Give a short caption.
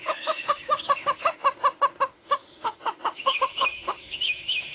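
Farmyard animal sounds: bird chirps and livestock calls.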